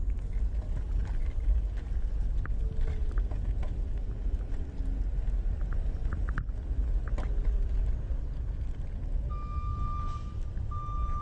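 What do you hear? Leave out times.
Riding noise from a Segway Ninebot ES1 electric kick scooter on city streets: a steady low rumble of wind on the microphone and wheels on the road.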